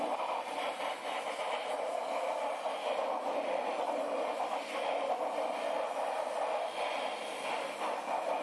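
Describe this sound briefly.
High-pressure car-wash lance spraying water onto a car's body and wheels to rinse off foam.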